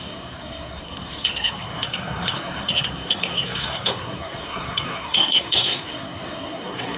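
Metal spoons clinking against ceramic bowls and plates during a meal, in scattered light taps, with the loudest few clinks about five to six seconds in.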